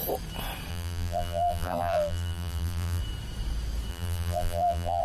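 Spotted dove (tekukur) cooing: two phrases, each two short notes followed by a longer one, about one seconds in and again near the end. The sound cuts off suddenly just before the end.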